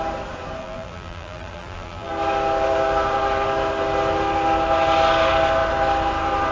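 Norfolk Southern diesel locomotive's multi-chime air horn sounding a chord: a short blast, then after a brief gap a long blast held for about five seconds.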